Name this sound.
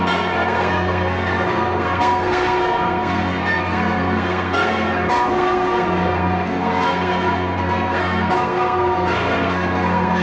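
church bell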